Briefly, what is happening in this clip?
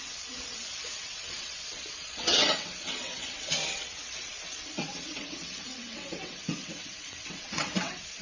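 Food frying in a pan.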